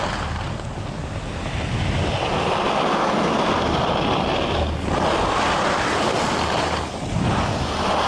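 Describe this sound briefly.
Skis sliding and scraping over groomed snow, swelling and fading in several long surges, with wind noise on the microphone.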